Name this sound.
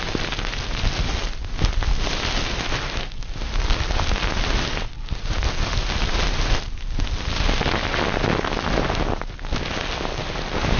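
ASMR microphone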